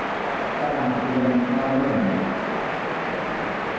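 Steady noise of a large stadium crowd, with no single voice standing out.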